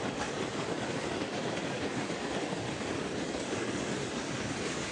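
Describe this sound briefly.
Loaded freight cars, tank cars and boxcars, rolling past at speed: a loud, steady rush of steel wheels on rail with repeated clicks as the wheels cross rail joints.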